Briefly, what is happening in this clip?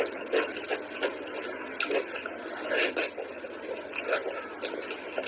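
Close-miked eating of rice and chicken curry by hand: wet chewing and lip smacking mixed with fingers squishing rice in the sauce, as a string of short, irregular sounds.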